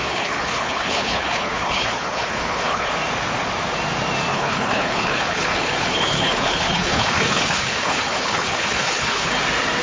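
Slow road traffic led by a Nissan Diesel truck-and-trailer rig: a steady diesel engine and road rumble. A few faint, short high beeps come in a row around the middle.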